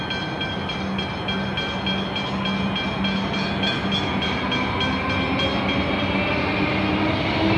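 Comeng electric suburban train approaching, its sound growing steadily louder, with a whine rising in pitch over the second half. Steady pulsing tones sound in the background early on.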